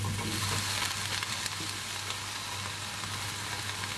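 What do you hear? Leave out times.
Sliced green peppers and onions sizzling in oil in a frying pan, a steady hiss with a few sharp knocks of a utensil on the pan.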